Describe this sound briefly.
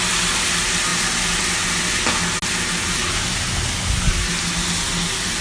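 Broccoli florets sizzling in hot olive oil in a frying pan. The sizzle is loudest as they drop in and settles to a steady hiss, with a couple of soft knocks.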